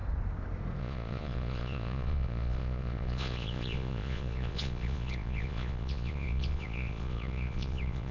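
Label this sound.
outdoor ambience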